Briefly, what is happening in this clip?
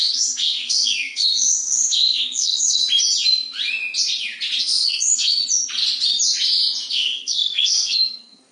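Blackthroat (black-throated canary) singing long, rapid rolling phrases of high twittering notes in several bursts.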